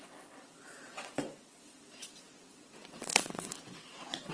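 A fork spreading a soft cooked filling over a pastry base in a metal tart tin: faint scrapes and a few light clicks, with a short burst of scraping about three seconds in.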